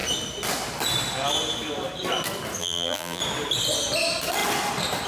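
Badminton rally in a large hall: racket strings striking the shuttlecock with sharp cracks every second or so, court shoes squeaking on the hardwood floor, and players' voices in the background.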